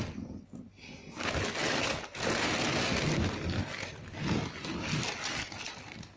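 Clear plastic packaging bags crinkling and rustling as they are handled inside a cardboard box, loudest from about one and a half seconds in and fading near the end with a couple of small clicks.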